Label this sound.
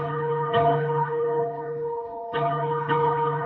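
church bell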